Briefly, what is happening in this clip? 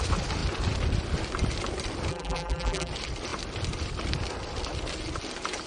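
Bicycle tyres rolling over a loose gravel road, a steady crunching with many small irregular clicks and rattles from stones and the bike.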